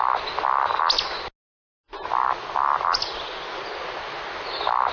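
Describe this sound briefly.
Croaking animal calls in groups of rapid pulses, with faint high chirps above them.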